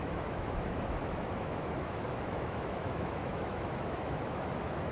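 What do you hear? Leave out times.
Shallow rocky stream rushing over a small cascade of rapids: a steady, unbroken rush of water.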